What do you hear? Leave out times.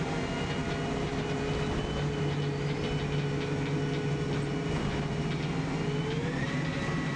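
Karosa B961E articulated city bus in motion, heard from inside the passenger cabin: its engine and drivetrain run steadily under a rumble of road noise. Several whining tones drift in pitch and step up a few times as the bus changes speed.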